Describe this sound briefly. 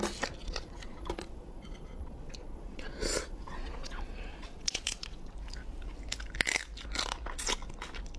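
Close-miked biting, crunching and chewing on a soy-marinated raw crab's legs and shell, in irregular cracks and crackles, over a steady low hum.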